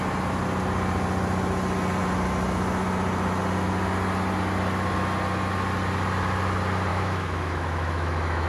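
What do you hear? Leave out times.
Komatsu WA500-1 wheel loader's six-cylinder diesel engine running steadily as the heavy loader drives and turns.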